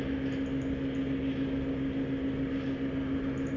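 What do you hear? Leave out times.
Steady low mechanical hum at an unchanging pitch, like a motor running.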